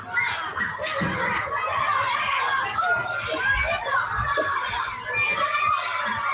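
A classroom full of young children talking and calling out all at once, many high voices overlapping without a break.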